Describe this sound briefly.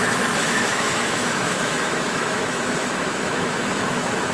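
Inside a car driving on a rain-soaked highway.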